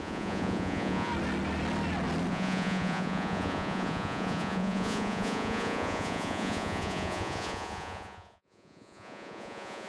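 Big truck engines revving hard as two trucks strain against each other on a tow strap, the pitch rising and falling. About eight seconds in, the sound cuts off abruptly and is replaced by quieter engine noise.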